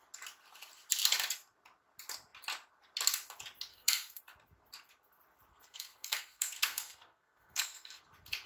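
Plastic crayons clicking and rattling against a plastic crayon case as they are handled, in several quick runs of sharp clicks with short pauses between.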